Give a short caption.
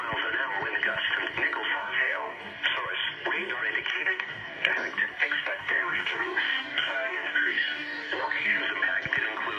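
A voice reading an Emergency Alert System severe thunderstorm warning without a break, in a thin, narrow radio-like sound, played back through a computer's speakers.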